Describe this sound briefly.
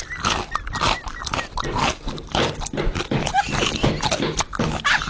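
Close-up chewing of a mouthful of marble cake: a continuous run of wet smacking and clicking mouth noises with a few short hums.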